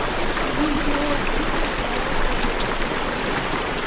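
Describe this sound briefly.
Small creek running, a steady rush of water.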